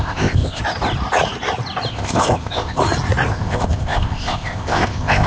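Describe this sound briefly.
American bully dogs and a puppy excitedly jumping up at a person, giving several short whines and yips, over the low rumble of their movement.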